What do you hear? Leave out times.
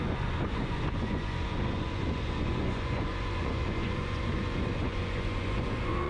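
Motorcycle engine running at road speed with wind rushing past.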